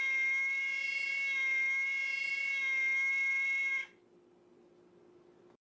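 A loud, steady buzzing tone held at one unchanging pitch that cuts off abruptly about three and a half seconds in. A faint low hum follows and stops about a second and a half later.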